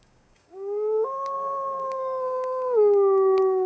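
A wolf howling: one long call that starts under a second in, steps up in pitch, holds steady, then steps down and slides away at the end.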